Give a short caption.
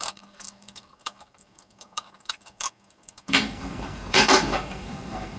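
Small, irregular clicks and ticks as a screw is tightened into a Dobsonian telescope's base. After a cut come a few sharper knocks and taps as hands handle the base's round top board.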